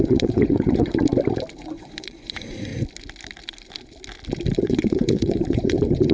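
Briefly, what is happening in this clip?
Scuba diver's exhaled bubbles gurgling out of the regulator, heard underwater through a GoPro housing.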